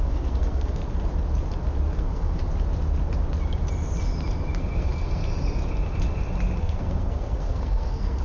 Morasko Nature Reserve - small dam
morning ambience in the forest on a damp autumn morning. water drops falling off the leaves into dried, muddy stream. (roland r-07)
wielkopolskie, Polska, 27 September